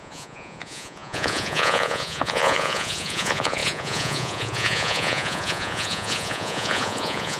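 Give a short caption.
Hands washing halved green papaya in a plastic basin of water, splashing and rubbing, with water dripping; later chilies, garlic and carrot are swished in the water.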